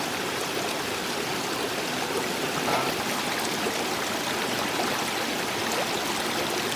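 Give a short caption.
Shallow rocky stream running steadily over stones.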